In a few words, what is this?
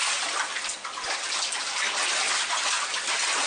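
water splashing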